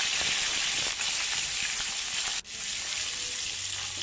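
Rohu fish heads frying in oil in a wok: a steady sizzle with small crackles. It breaks off for an instant a little past halfway, then carries on.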